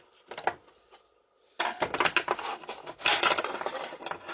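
Steel parts of a boat cabin mortise lock clinking and scraping as they are handled and worked loose: a few light clicks, then from about two seconds in a dense, irregular run of metal clinks and scrapes that grows louder near the end.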